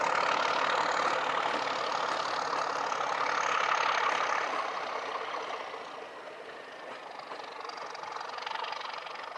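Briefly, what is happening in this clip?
Diesel locomotive working a train of coaches past: its engine sound builds, with a high whine that rises in pitch as it nears.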